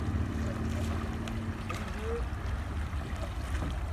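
Low wind noise on the microphone over open water, with faint splashes of kayak paddles.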